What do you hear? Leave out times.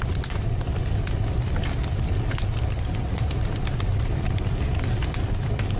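Fireplace fire crackling, with scattered sharp pops over a steady low rumble.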